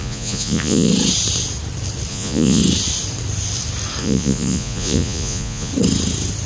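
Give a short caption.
Ragdoll cat purring faintly while being stroked.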